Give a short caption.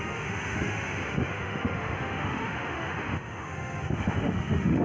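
Wind buffeting the microphone over the steady running of a heavy diesel engine.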